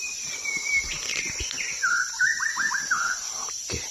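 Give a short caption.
White-rumped shama singing: a few clear whistled notes sliding around one pitch.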